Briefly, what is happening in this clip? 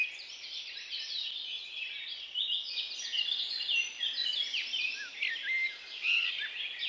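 Several songbirds singing at once, a dense chorus of quick high chirps and trills that runs on without a break.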